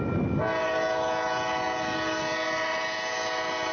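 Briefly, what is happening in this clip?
Diesel locomotive's multi-tone air horn sounding a series of long blasts with a few short ones between, the grade-crossing warning, over the rumble of the approaching train.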